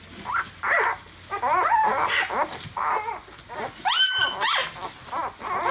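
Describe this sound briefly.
Seven-day-old Entlebucher Mountain Dog puppies whimpering, a string of short high cries one after another.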